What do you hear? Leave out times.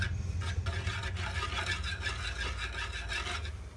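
Wire whisk scraping rapidly around a nonstick saucepan, mixing cocoa powder into milk and cream, over a low steady hum.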